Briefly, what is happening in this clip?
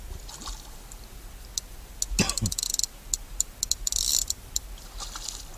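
Hooked carp splashing at the surface beside a landing net: several short splashes.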